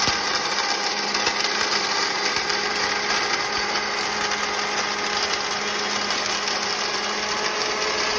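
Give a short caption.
Kadmec Euromill-25 electric grain mill running with a steady hum while grinding corn kernels.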